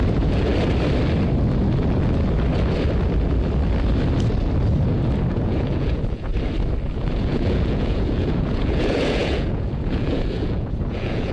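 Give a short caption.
Loud wind buffeting on an action camera's microphone while snowboarding downhill at speed, a steady roar, with the snowboard's edges hissing and scraping over packed snow in swells as it turns.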